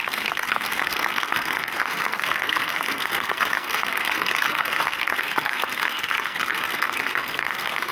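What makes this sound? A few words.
applause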